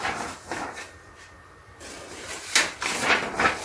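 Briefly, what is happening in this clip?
Sheets of paper rustling in several short spells as handmade signs are picked up, held up and swapped for one another.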